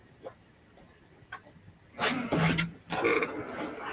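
Mostly quiet, with two faint ticks in the first half. From about two seconds in, heavy upholstery fabric rustles and slides as the appliquéd pillow top is handled and turned over on the table.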